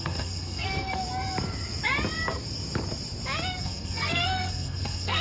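A cat meowing repeatedly, about five rising-and-falling meows a second or so apart, over a steady high buzz of insects.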